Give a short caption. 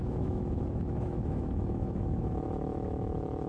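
Sport motorcycle engine running at road speed under a steady rush of wind.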